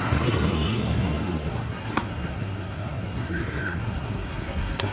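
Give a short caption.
Street traffic noise: vehicles running and passing as a steady low rumble that swells and fades several times, with faint voices in the background and a couple of sharp clicks.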